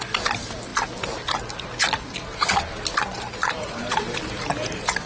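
Pet pig moving about close by: a string of short, irregular clicks, about two to three a second.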